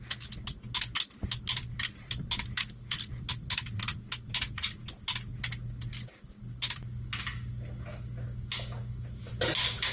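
Craftsman torque wrench ratcheting in quick, irregular clicks, about three or four a second, while main bearing cap bolts are brought up to their final 70 ft-lb on a small-block engine. A few louder clicks come near the end.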